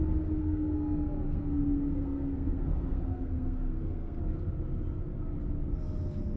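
Inside a JR 107 series electric train car, the traction motor and gear whine falls steadily in pitch over a constant rumble of wheels on rail as the train slows. There is a brief high-pitched hiss about six seconds in.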